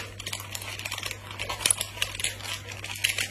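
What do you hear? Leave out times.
A 3×3 Rubik's cube being turned fast by hand.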